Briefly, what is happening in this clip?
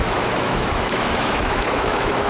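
Road traffic driving across a rail crossing.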